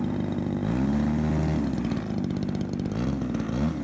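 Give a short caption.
Radio-controlled Extra 360 model aeroplane's engine running, its throttle repeatedly opened and closed so the pitch rises and falls again and again as the plane taxis on grass.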